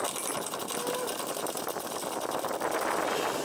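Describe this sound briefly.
Socket ratchet working a brake caliper carrier bolt on a BMW E39 rear hub. First come scattered metal clinks and knocks as the wrench is fitted.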